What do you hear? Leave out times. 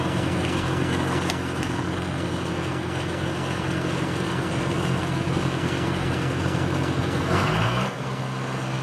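A few clicks as switches are worked on the panel of a Miller Big D2 diesel welder.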